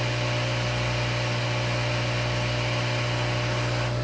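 A hot air rework station blowing steadily, a constant airy hiss, while the solder under a newly placed iPhone 6 LCD connector reflows. A steady electrical hum runs underneath, and the hiss eases slightly near the end.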